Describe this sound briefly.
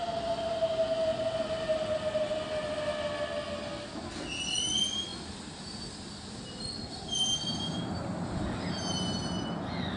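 Keihan 7000-series electric train braking into a station: the inverter-driven traction motors whine in several tones that fall steadily in pitch as it slows.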